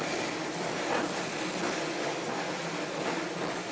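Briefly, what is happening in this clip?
Passenger train running at speed, heard from on board: a steady rumble of wheels on the rails, with occasional clacks over the rail joints.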